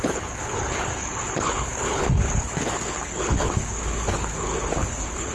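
Footsteps on a gravel path, irregular crunching steps, over a steady high-pitched insect chorus of crickets.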